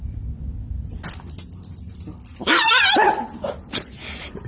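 A dog gives one short, wavering bark-growl lasting under a second, a little over halfway through, preceded by a few faint clicks.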